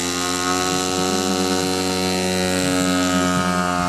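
Engine of a radio-controlled McDonald Fly Baby scale model plane running steadily, its pitch drifting slightly up and then back down.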